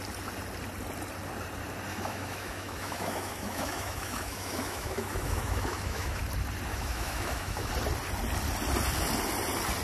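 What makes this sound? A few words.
lake waves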